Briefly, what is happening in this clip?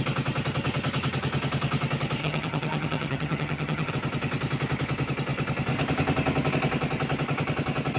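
Fishing boat's engine running steadily with an even, rapid knocking beat.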